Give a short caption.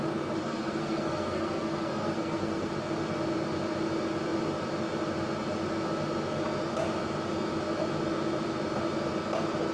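Steady whirring hum of a kitchen appliance's fan with a steady low tone.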